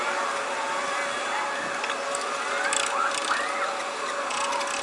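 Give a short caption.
Light scratching and brushing as a small brush works over the exhaust manifold and its mounting studs, with faint quick chirping glides in the background.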